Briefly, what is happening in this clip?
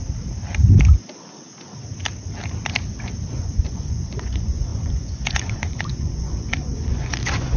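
Scattered light clicks and knocks from fishing tackle and the kayak being handled.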